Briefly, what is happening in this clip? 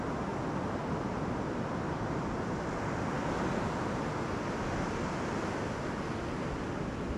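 Pacific surf breaking and washing up a flat sand beach.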